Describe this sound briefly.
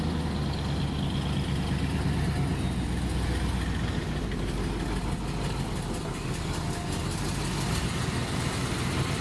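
A 1976 Jeep J10 Honcho pickup's engine running steadily at low revs, a continuous low hum with small shifts in pitch.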